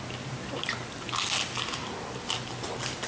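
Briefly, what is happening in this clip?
Close-miked chewing and biting of pizza: wet mouth clicks and small crunches at irregular intervals.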